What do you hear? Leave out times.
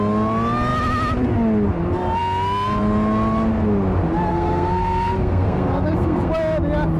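Supercharged 2.0-litre Honda four-cylinder of an Ariel Atom 3.5 accelerating hard through the gears.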